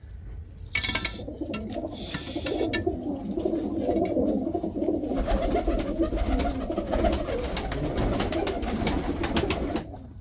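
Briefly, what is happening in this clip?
A flock of domestic pigeons cooing, many at once.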